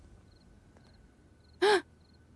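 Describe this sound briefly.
A person's short non-word vocal sounds, like sighs or brief murmurs, each falling in pitch.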